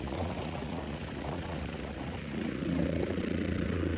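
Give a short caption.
Air ambulance helicopter hovering low and taking off, its rotor and turbine engines running steadily, the loudness surging now and then.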